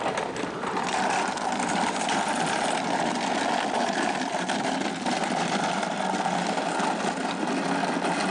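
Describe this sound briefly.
Small plastic tricycle wheels rattling and clicking as they roll over block paving.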